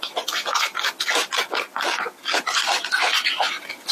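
Red plastic spoon scraping and clicking against the inside of a clear plastic dessert cup of chocolate cake and cream, picked up close: a quick, irregular run of short scrapes.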